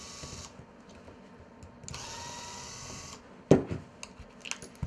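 Small electric screwdriver whirring in two short runs, about a second each, as it drives screws on a multiplier fishing reel. A sharp knock comes shortly after the second run, followed by a few light clicks.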